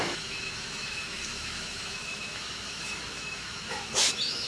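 Steady hiss of outdoor background noise with a faint high whine, broken once by a short sharp knock about four seconds in.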